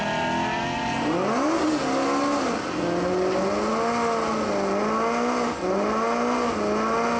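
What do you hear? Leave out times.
A 2008 Corvette and another car accelerating hard side by side down a drag strip.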